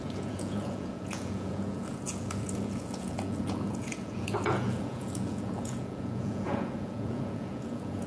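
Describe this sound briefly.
Close-up eating sounds of grilled chicken wings being bitten and chewed: scattered wet clicks and lip smacks.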